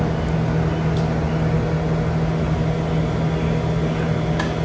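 Hot-wire foam cutter's transformer and heat-sink cooling fan running: a steady hum, with a couple of faint ticks.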